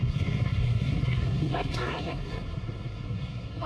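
Low rumble of a vehicle engine running, which weakens about two and a half seconds in, under women's voices.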